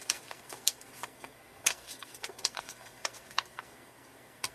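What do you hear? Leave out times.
A small sheet of origami colour paper being folded and creased by fingers: irregular crisp crinkles and clicks of the paper, in clusters with quieter spells between.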